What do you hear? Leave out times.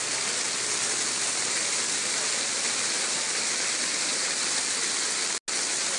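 Fountain water jets spraying up and falling in a dense curtain: a steady, loud rushing splash, with spray landing right on the phone's microphone.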